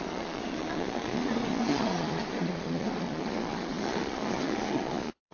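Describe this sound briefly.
Busy din of a large crowd wading and splashing through shallow pond water.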